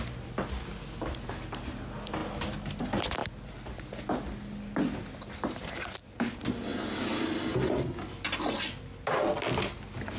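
Someone rummaging through a closet: scattered knocks, clicks and rustles as things are moved about, with a longer stretch of rustling about six and a half to seven and a half seconds in.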